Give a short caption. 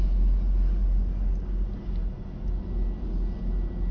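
Low engine rumble of semi-trucks moving past close by, heard from inside a car's cabin.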